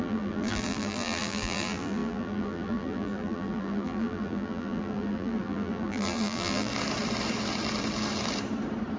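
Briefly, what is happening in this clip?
MIG welding arc on thin sheet metal, struck in separate bursts.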